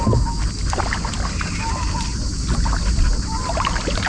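Water slapping and lapping against the hull of a small aluminium boat at rest, with a steady rumble of wind on the microphone. Scattered small clicks and a few short high chirps are heard through it.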